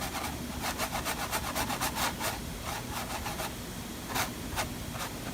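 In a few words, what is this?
paintbrush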